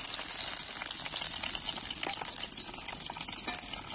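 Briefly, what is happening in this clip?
Fish pieces frying in hot oil in a black iron wok, a steady sizzle, with a metal spatula now and then clicking and scraping against the pan as the pieces are turned. The fish is nearly done, fried crisp and red-brown.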